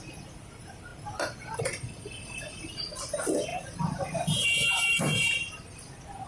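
Utensils clicking and clinking against clay pots and a steel tray: a few sharp clicks, then a short ringing clink about four and a half seconds in, the loudest sound.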